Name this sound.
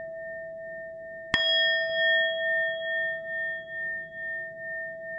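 singing bowl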